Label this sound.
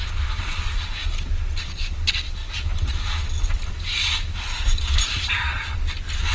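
scraping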